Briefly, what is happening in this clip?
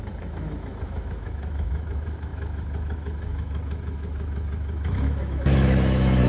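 Off-road 4x4 engine running low and steady with repeated revs as it pushes through the stage.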